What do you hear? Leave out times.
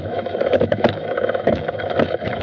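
Mountain bike ridden fast over a forest dirt trail, heard from the rider's camera: a steady rush of wind on the microphone mixed with knocks and rattles from the bike over bumps.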